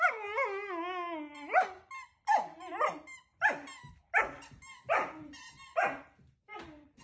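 Puppy whining over a squeaky toy: one long, wavering whine that rises and falls, then a string of short, yelping whines, a little more than one a second.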